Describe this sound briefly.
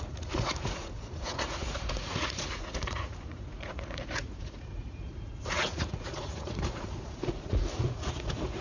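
Rustling, crinkling handling noise from a pebbled-leather handbag being turned and flexed by gloved hands, with small clicks. It comes in bursts.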